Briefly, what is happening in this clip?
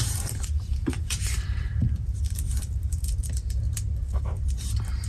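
Paper being handled and a glue stick rubbed over a small paper cutout, with a few light clicks and taps.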